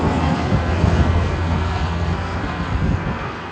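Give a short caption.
Heavy truck's diesel engine running as it drives past, a steady low engine note over tyre and traffic noise.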